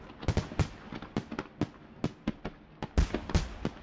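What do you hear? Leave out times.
Fireworks display with aerial shells bursting.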